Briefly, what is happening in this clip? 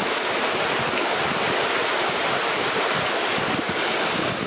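Fast river current rushing steadily, with wind noise on the microphone.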